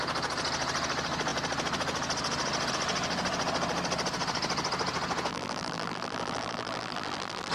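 Small two-bladed helicopter running on the ground with its main rotor turning, a rapid, even beat of the blades over a low engine hum that eases near the end.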